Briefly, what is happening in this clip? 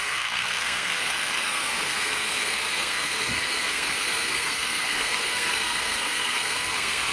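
Power drill with a 5/64-inch bit boring pilot holes into the back of a wooden dresser.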